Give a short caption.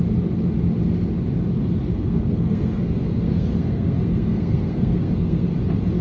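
Jet airliner cabin noise on approach: the steady hum of the engines and airflow, with a constant low drone, heard inside the cabin from a window seat.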